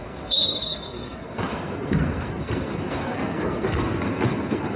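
Basketball bouncing on a gym floor, a handful of thuds about a second apart in the second half, in a large echoing hall. About half a second in, a loud, short, high-pitched squeak.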